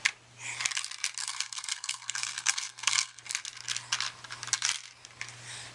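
Plastic baby toy keys on a ring clicking and rattling in a baby's hands, with rustling as she handles them. The clicks are dense and irregular.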